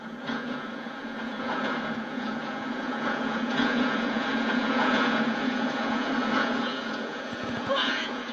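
A multiple-unit passenger train running into a station platform: a rumble and wheel noise that grows louder over a few seconds, then eases, heard through a television's speaker.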